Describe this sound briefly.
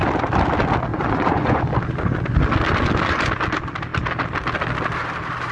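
Evinrude 115 two-stroke V4 outboard running at speed, pushing the speedboat across the lake, under heavy wind buffeting on the microphone.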